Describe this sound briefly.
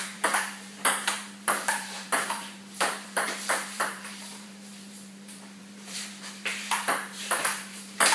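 A table tennis ball clicking off the paddles and table in quick rallies, about five bursts of rapid clicks separated by short pauses, over a steady low hum.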